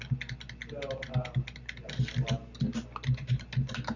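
Computer keyboard keys pressed in a quick, steady run of clicks as a 16-digit card number and an expiry date are typed, mostly by striking the same number key over and over.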